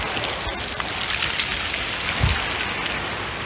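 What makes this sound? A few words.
ocean waves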